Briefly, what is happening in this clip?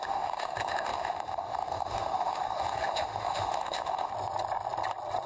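Downhill mountain bike descending a rough dirt trail, heard from a rider-mounted camera: a steady rush of wind and tyre noise with frequent clicks and rattles from the bike over bumps.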